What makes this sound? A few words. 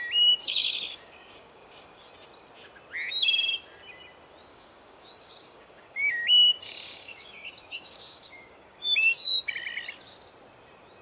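birds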